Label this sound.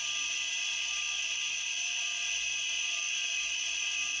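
air compressor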